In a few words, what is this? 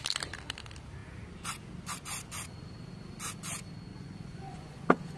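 scraping, spray can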